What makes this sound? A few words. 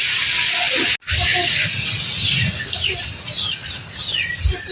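bird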